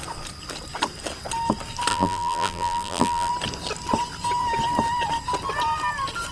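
Close eating sounds of a hand-eaten meal: chewing and wet mouth clicks, with a long wavering tone in the background and a rooster crowing near the end.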